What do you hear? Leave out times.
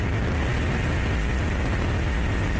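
Steady engine noise of an aircraft in flight, heard from inside the cabin: a loud, even deep drone with a thin steady whine above it.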